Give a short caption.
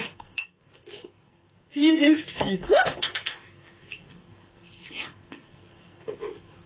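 A metal spoon clinking against a cocoa tin and cups.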